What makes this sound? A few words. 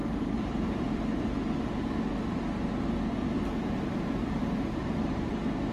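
wood stove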